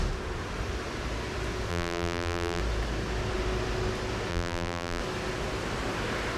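Steady background noise of a train-station platform: a low rumble and even hiss, with a faint steady hum underneath. A short knock comes at the very start, and the low rumble and hum ease off about halfway through.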